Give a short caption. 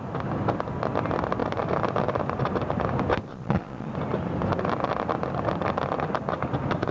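Distant fireworks display: sharp bangs and cracks of bursting shells scattered throughout, over a constant rumble of overlapping bursts.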